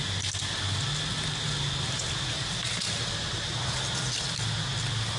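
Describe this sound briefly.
Outdoor background of a steady low rumble and a steady high hiss.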